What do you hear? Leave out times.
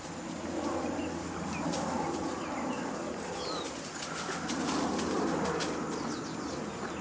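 Forest birds calling, with low cooing and short high chirps.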